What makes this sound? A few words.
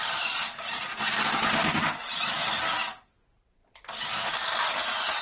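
RC car motor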